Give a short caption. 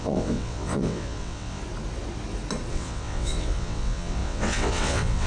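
Plaster rock castings being handled and set against a model wall: a series of light knocks and clicks.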